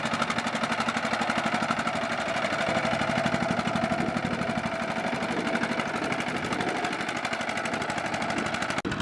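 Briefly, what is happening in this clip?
Single-cylinder diesel engine of a two-wheel power tiller chugging steadily as it hauls a loaded trailer through deep mud.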